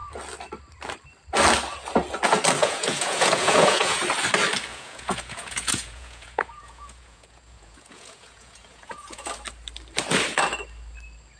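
Oil palm fronds rustling and crashing as a long-poled harvesting sickle cuts and pulls them down: a long, loud rustle about one and a half to four and a half seconds in, a few sharp snaps, then a shorter rustle near the end.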